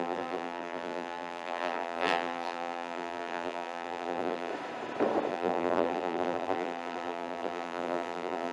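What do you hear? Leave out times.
Diesel engine of a 1994 Hyundai Robex 200 LC excavator running under hydraulic load while the boom is raised and the arm is stretched out, with a wavering steady whine over the engine noise.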